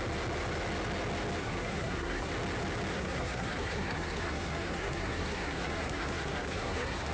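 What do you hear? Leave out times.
Large multi-cylinder diesel engine running steadily with its valve covers off, the rocker arms and valve springs working in the open. A loud, even, fast firing beat that holds constant.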